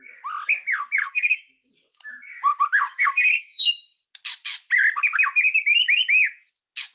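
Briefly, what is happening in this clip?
White-rumped shama (murai batu) singing: a loud run of short, varied phrases of whistles, quick trills and sharp chattering notes, broken by brief pauses.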